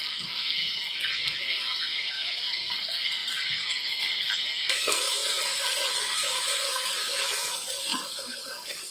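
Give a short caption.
Mutton pieces sizzling in hot oil in a kadhai (wok), a steady frying hiss.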